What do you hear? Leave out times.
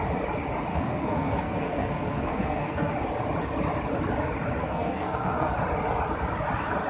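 Muddy floodwater rushing over a low weir and churning in standing waves below it, a steady, unbroken rush of water.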